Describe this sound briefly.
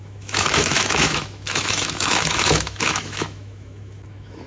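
Crinkling and rustling of a plastic food bag and aluminium foil as raw croissants are taken out and laid on a foil-lined baking tray, in several handling spells with pauses between them.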